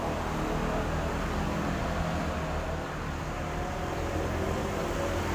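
Steady background noise with a low hum and hiss, with no distinct event.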